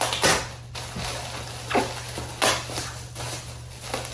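Bubble wrap crinkling and rustling as it is handled and pulled open, in a few irregular short crackles.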